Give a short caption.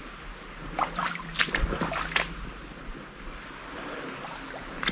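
Footsteps rustling and crackling through dry leaf litter and undergrowth, in irregular clusters with short pauses between them.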